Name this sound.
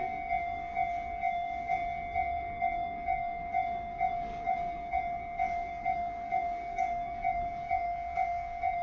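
crossing bell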